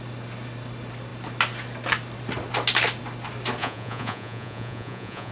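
A few light clicks and taps over a steady low hum, the most of them packed together about two and a half seconds in.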